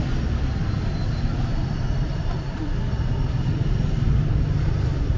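Busy city street ambience: a steady low rumble of passing traffic.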